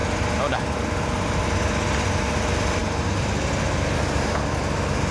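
A machine running with a steady, even drone: a low hum with a faint steady tone above it.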